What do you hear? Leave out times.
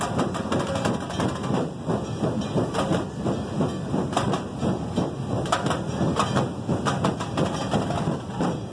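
Street drum band playing a loud, fast, driving beat, many drums struck together in a steady repeating rhythm without a break.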